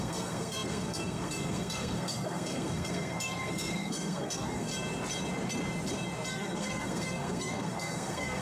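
Small steam train running, heard from an open passenger car: a steady rumble with a quick rhythm of sharp beats, about three to four a second, and a thin high squeal from the wheels that comes in about two and a half seconds in as the train rounds a curve.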